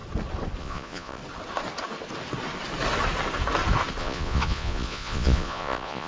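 Skis sliding and scraping over packed, chopped-up snow, with wind buffeting the microphone. The scraping gets louder for a second or so around the middle.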